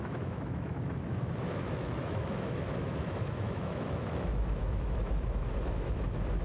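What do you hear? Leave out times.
Space Shuttle main engine firing on a test stand, a continuous, very loud rush of noise.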